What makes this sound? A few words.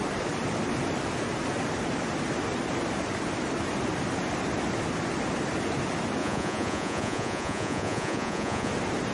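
water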